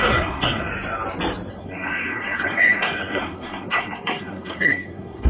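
Electric oven's control-panel keys being pressed to set the broiler timer: two short high beeps about two seconds apart, among light clicks and knocks.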